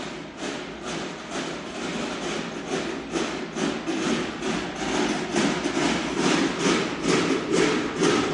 Sound effects > Objects / House appliances
OBJWhled-Samsung Galaxy Smartphone, CU Big Cart By 01 Nicholas Judy TDC
A big cart passing by. Recorded at Lowe's.
pass-by, big, Phone-recording, cart